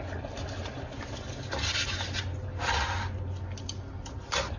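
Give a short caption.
Wooden chopsticks stirring natto in its plastic tray: soft sticky squishing with light clicks and scrapes.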